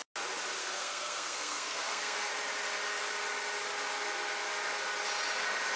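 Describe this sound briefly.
Steady factory-hall background noise.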